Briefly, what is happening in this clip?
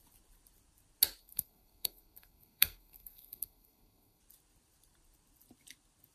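Lock pick and tension wrench working the pins in the keyway of an all-brass padlock.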